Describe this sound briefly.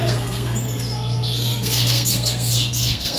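Caged bullfinch (chestnut-bellied seed finch) singing: rapid high chirps and twittering phrases, with a low hum that comes and goes in the background.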